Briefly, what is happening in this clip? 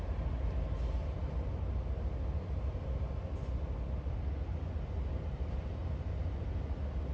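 Diesel-electric locomotive idling with a loud, steady low rumble.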